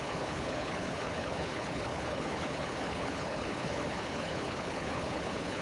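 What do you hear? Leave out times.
Steady background rumble of vehicle engines and traffic, unchanging throughout.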